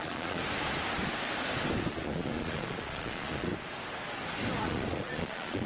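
Ocean surf breaking and washing over rocks in a steady rush, with wind buffeting the microphone in low gusts.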